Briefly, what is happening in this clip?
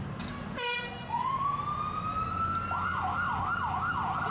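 Parade vehicles rolling past with a steady engine hum.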